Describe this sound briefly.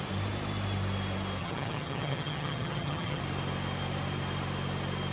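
VW Lupo's converted 1.8-litre 20-valve turbocharged four-cylinder (AUM) engine running on a rolling-road dyno through a full decat exhaust.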